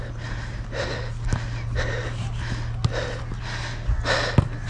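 A football player breathing hard and panting in repeated heavy breaths, with a few sharp knocks scattered through.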